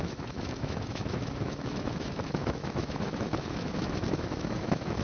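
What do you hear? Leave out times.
Westfield sports car's Ford Zetec four-cylinder engine at speed on track, with heavy wind rush over the open cockpit.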